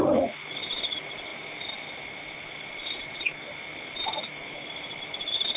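A short, loud, low animal call about half a second long right at the start, over a steady high-pitched drone of insects with scattered faint chirps and clicks.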